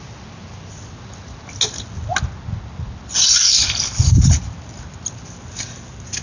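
Pump-style water blaster drawing water up from a puddle through its nozzle: a few small squelching clicks, then a short sucking hiss of water and air about halfway through, followed by a low thud.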